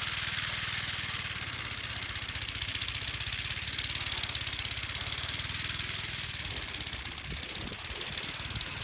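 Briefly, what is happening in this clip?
1959 Gravely Model L walk-behind tractor's single-cylinder engine running steadily under load as its snowblower attachment chews through deep snow, over a constant hiss. A few brief low surges come and go along the way.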